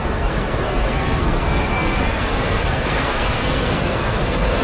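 Steady rumble of a canal tour boat under way, its engine running. A faint high whine comes through briefly about one and a half seconds in.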